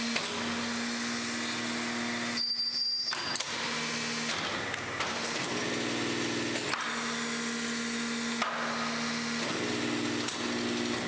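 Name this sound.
tube bender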